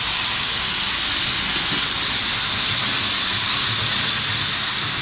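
Märklin HO class 18 steam locomotive (3518) with its Rheingold coaches rolling along metal M-Track: a steady, even hiss of wheels and motor that eases off near the end as the train moves away.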